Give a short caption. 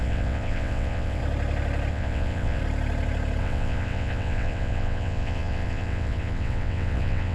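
Kioti CK2610 compact tractor's three-cylinder diesel engine running steadily and loud, close to the microphone, while the tractor moves a log splitter hitched to its loader bucket.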